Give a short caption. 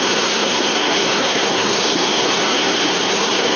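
Fameccanica FNL sanitary napkin production line running: a loud, steady machine din with a thin, constant high whine over it.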